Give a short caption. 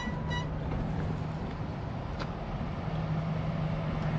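Concrete mixer truck's diesel engine running steadily as it approaches, growing louder, over road traffic noise.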